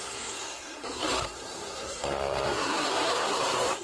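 Makita cordless SDS rotary hammer fitted with a clip-on dust extractor, drilling into a brick wall. The motor runs and winds down, gives a short burst about a second in, then drills into the brick for about two seconds in the second half, the extractor fan's hum running with the hammering.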